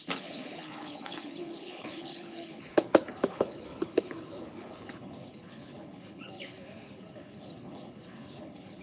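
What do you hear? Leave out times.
Leaves and branches rustling as ripe jackfruits are twisted off the trunk by hand.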